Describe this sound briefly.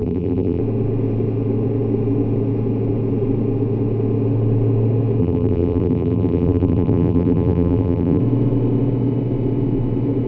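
Honda Gold Wing motorcycle engine running steadily at cruising speed, with a steady hum and wind rush.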